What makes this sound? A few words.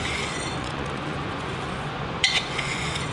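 dishes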